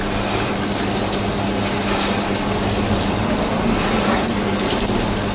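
A metal spoon scooping stuffing and pressing it into raw chicken breasts: soft squishing with scattered light scrapes and clicks, over a steady low hum.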